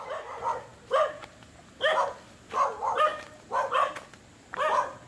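A dog barking repeatedly, short barks coming roughly once a second.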